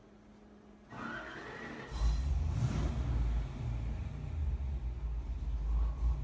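The starter of a Ford 331 stroker small-block V8 whirs with a rising whine for about a second. Then the engine catches, about one and a half seconds in, and settles into a steady, loud idle.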